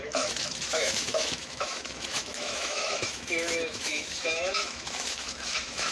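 Rustling and handling of packaging during an unboxing, with scattered clicks and two short pitched calls about three and a half and four and a half seconds in.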